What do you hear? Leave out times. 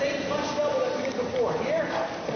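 Indistinct voices echoing in a large gym hall, over the thuds and scuffs of wrestlers' feet and bodies on the mat as a double-leg takedown is drilled.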